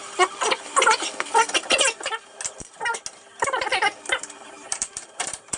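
The Toyota D-4D diesel engine idling, cut off abruptly a moment in. Then irregular metallic clicks and clinks of hand tools on steel as a bolt on the front hub and suspension is tightened.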